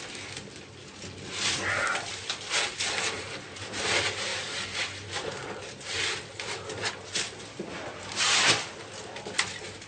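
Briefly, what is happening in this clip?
Combustible material (dry leaves and paper) burning in a raku kiln, crackling and hissing in irregular flaring bursts that rise and fall. The fire is starving the stoneware glazes of oxygen: the reduction step that brings out metallic colours.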